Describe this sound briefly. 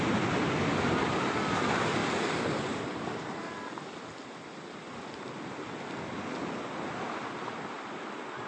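Surf breaking and washing in over a rocky beach, coming in surges.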